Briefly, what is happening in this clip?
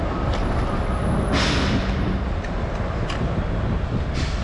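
Steady low rumble of wind and road noise from a moving bicycle.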